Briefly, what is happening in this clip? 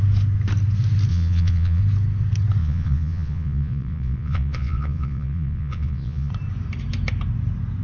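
Meter test leads clicking against the terminals of an air-conditioner condenser's start and run capacitors during a capacitance check, over a steady low hum.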